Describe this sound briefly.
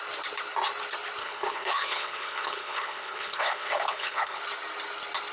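Wooden chopsticks stirring bread cubes in milk in a ceramic bowl.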